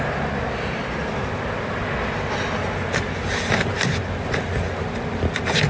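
Steady low hum of a car, heard from inside its cabin, with several short, sharp clicks in the second half.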